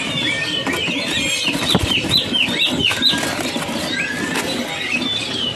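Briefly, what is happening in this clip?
Many caged birds chirping and whistling together: short rising and falling calls come thick and fast throughout.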